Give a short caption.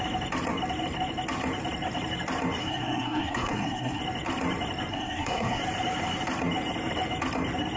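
SkyCut cutting plotter cutting: its carriage motors run steadily as the blade head moves over the sheet.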